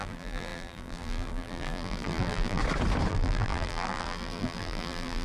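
Ghost Riot Enduro full-suspension mountain bike descending a wet dirt singletrack: tyres rolling over mud and roots with a low rumble, scattered knocks from the bike over bumps, and wind on the helmet-mounted microphone. It gets louder and rougher from about one and a half seconds in.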